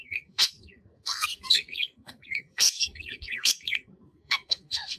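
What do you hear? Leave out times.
A budgerigar chirping and whistling without pause: a rapid run of short chirps and whistles mixed with sharp clicks.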